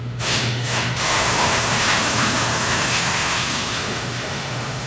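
A loud hiss: two short bursts, then a steady hiss for about three seconds that slowly fades.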